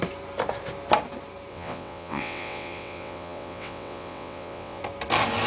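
Clicks and knocks as a four-sided diamond sharpening block is turned and set back in its box. About four and a half seconds in, a knife blade is drawn across the diamond plate with a rasping scrape.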